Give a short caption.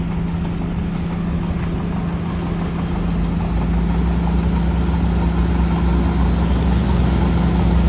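Shantui DH17 bulldozer's diesel engine running steadily under working load, a loud continuous drone.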